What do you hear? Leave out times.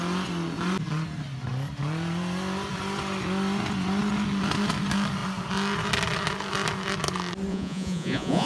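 Engines of off-road 4x4 race cars revving hard, pitch rising and falling again and again as they accelerate and lift off.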